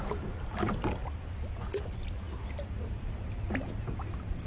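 Scattered knocks and taps on the hull of a plastic fishing kayak as a fish measuring board is handled, over a steady low rumble; the sharpest knock comes about two seconds in.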